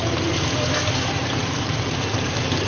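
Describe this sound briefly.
Kebabs cooking in oily masala gravy in an aluminium pot, a steady sizzling as the gravy is cooked down until the ghee rises to the top.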